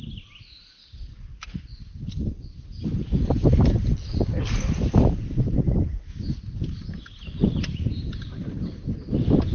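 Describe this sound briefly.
Wind buffeting an outdoor microphone in irregular gusts of low rumbling, with faint bird chirps.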